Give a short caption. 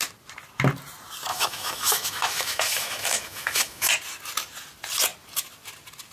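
Soft, intermittent rustling and crinkling of old book-page paper as cut petals are handled and pressed together, with scattered small clicks and taps.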